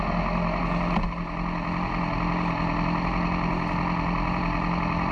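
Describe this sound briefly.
Sport motorcycle engines idling together in a stopped pack, a loud steady engine drone.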